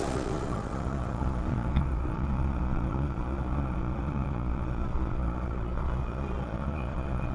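Bajaj Pulsar motorcycle engine running among street traffic, heard from a camera on the bike as a steady low rumble, with a faint click about two seconds in.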